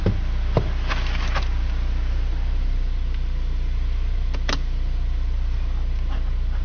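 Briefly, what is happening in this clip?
A car engine idling with a steady low hum.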